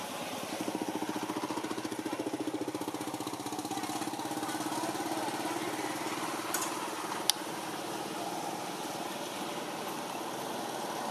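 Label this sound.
engine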